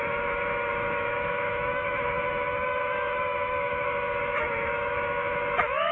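DJI FPV drone's electric motors and propellers whining at a steady pitch, which dips and then rises near the end as the throttle changes.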